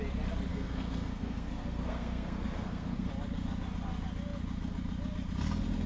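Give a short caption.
Engine of a lifted 4x4 off-road truck running at low speed as it crawls up a deep rutted dirt trail.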